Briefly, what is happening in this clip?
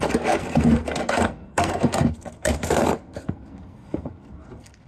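Hands handling intake parts: sharp clicks and clinks of stainless T-bolt hose clamps and knocks of silicone couplers on a ribbed aluminum board, with packaging crinkling in between.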